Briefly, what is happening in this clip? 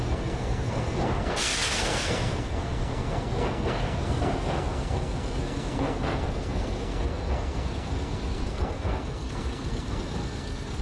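Nankai 6000 series electric train running along the platform, with a steady low rumble and wheels knocking over rail joints.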